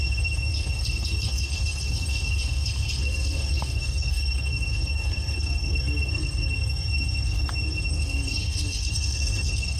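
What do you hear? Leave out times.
Evening insects.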